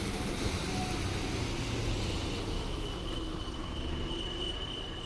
Sound effects > Vehicles
A bus arriving in Tampere, Finland. Recorded with OnePlus Nord 4.